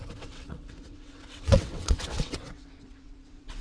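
Scattered rustles and soft knocks of newspaper bedding and handling as a reticulated python is lifted off her egg clutch, with a faint steady hum underneath; the strongest strokes come about halfway through.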